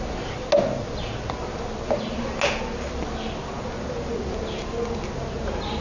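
Small sharp metal clicks from an external circlip held open in circlip pliers as it is pushed along a lathe gear shaft toward its groove: two clear clicks about two seconds apart, the second louder, with a few fainter ticks between.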